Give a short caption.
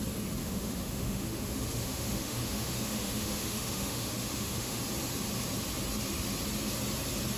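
Mark VII touch-free car wash gantry spraying pre-soak over a car: a steady hiss of spray nozzles over the low hum of the wash's pumps and motors.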